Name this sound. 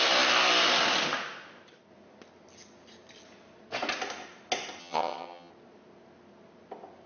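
ratchet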